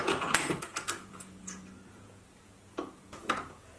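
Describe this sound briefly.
Scattered clicks and short metallic clatters from a keyed drill chuck in a mini lathe's tailstock being handled and its sleeve turned by hand.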